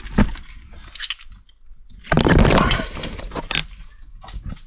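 Irregular crunching and scuffing of feet shifting on a gritty, debris-strewn stone floor, with a louder scrape about halfway through.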